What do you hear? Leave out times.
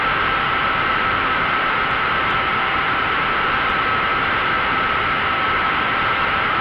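Motor and propeller of an RC flying-wing model heard from its onboard camera: a steady whine over loud airflow noise.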